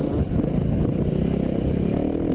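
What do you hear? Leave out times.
Motocross dirt bike engine being ridden hard, its pitch rising and falling again and again as the throttle is opened and closed through the gears and corners.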